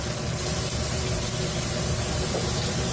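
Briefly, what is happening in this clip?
Thinly sliced frozen beef sizzling steadily in a nonstick frying pan, with a few sharp clicks of chopsticks against the pan as the meat is pushed and pulled apart.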